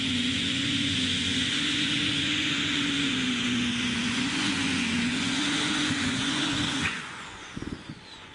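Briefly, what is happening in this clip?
Super Stock pulling tractor's turbocharged diesel engine running flat out, its pitch wavering slightly.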